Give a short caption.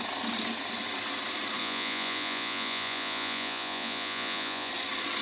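Wood lathe running steadily while a bowl blank is worked on it, the spinning wood giving off a continuous hissing cutting noise.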